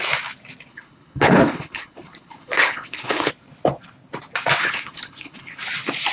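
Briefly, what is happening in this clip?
Upper Deck Trilogy hockey card boxes being unwrapped and opened by hand, with irregular crinkling and tearing of wrapping and the rustle and scrape of cardboard and packs being handled.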